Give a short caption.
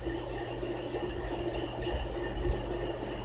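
Bottle gourd chunks and meat being stirred into masala in an aluminium pressure cooker, faintly.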